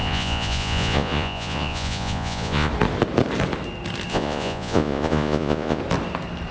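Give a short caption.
Firecrackers and fireworks going off in a dense, continuous crackle.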